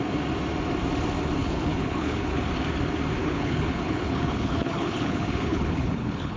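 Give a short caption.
Mahindra Earthmaster SX backhoe loader's diesel engine running steadily under load as its backhoe arm digs, with a few sharp knocks along the way.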